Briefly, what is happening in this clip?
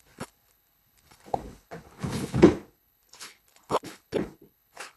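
Plastic storage drawers being slid open and shut and rummaged through.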